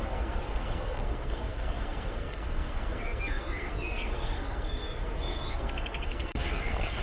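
Wind buffeting the microphone in a steady low rumble. Over it come a few short bird chirps and calls in the middle, and a quick rapid trill a little before the end.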